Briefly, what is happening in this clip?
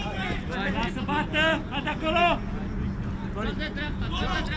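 Men shouting and calling out to each other on a football pitch.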